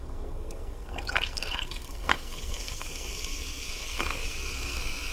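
A carbonated drink poured from a can into a glass: a few light clicks, then a steady fizzing hiss from about three seconds in.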